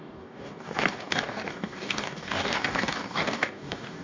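Clear plastic packaging around a toy figure crinkling as it is handled and pulled flat, with irregular crackles starting about a second in.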